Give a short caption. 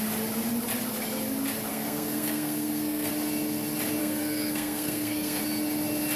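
Corrugated-board single facer line and rotary cross-cutter running.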